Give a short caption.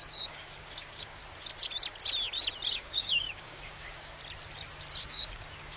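Birds calling: runs of short, high chirps that come and go, over a steady background hiss.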